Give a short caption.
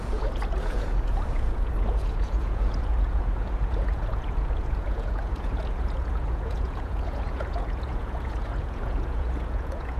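Shallow river running over stones.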